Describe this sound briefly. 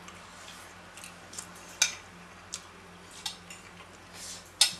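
A metal fork clinking against a ceramic plate: about half a dozen short, sharp clinks.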